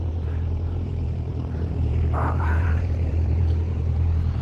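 Steady low drone of a light aircraft's piston engine running, with a short rush of hiss about two and a half seconds in.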